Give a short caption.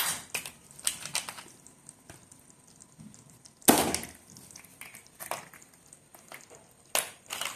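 A large knife chopping crabs in half on a wooden block.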